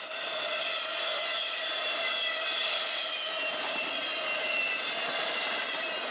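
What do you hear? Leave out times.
Intermodal freight train's cars rolling past at speed: a steady, loud rush of wheels on rail, with several high steady tones ringing over it.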